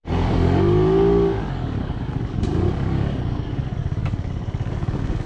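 50cc moped engine running under way. About a second in, its pitch rises and falls with the throttle, then it settles into a steady rough drone.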